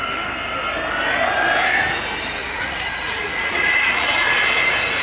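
Avro Vulcan XH558's four Rolls-Royce Olympus turbojets during a flypast: a loud, steady jet roar with several high whining tones that drift slowly upward in pitch.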